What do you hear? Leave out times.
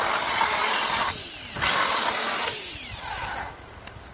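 A handheld power saw cutting old wooden pallets in several runs, its motor whine falling in pitch each time it is let off.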